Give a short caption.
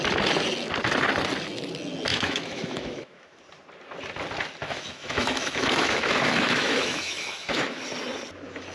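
Mountain bike tyres crunching and rattling over a dry dirt and rock trail as riders pass, in several passes broken by abrupt cuts, with quieter muffled stretches between them.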